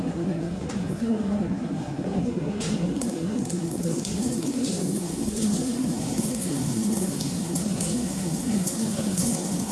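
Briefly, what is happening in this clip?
Steady low droning sound with scattered soft clicks and crackles over it, the ambient accompaniment to a stage dance piece.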